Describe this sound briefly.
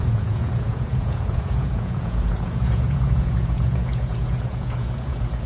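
Sultan fish steaks frying in hot oil in a wok on medium heat: a steady bubbling sizzle over a low hum.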